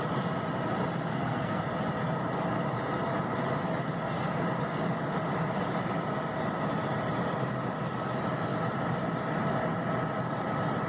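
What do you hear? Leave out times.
A helicopter in flight, heard from inside the cabin: steady, loud engine and rotor noise with a few faint steady whining tones on top.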